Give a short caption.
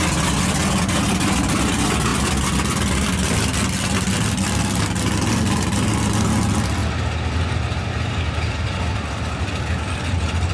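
Chevy C10 drag truck's engine running at low speed with a steady deep note.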